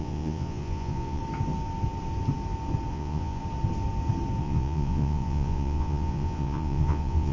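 TER regional train running, heard from inside the passenger cabin: a steady low rumble with a constant high hum and a few light clicks.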